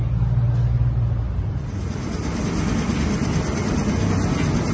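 XZ-7 electric meat cutting machine running: a steady motor hum, joined about two seconds in by a brighter whirring noise that holds.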